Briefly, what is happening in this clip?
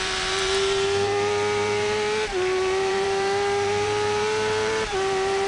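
Yamaha R1 inline-four sportbike engine heard from on board at track speed.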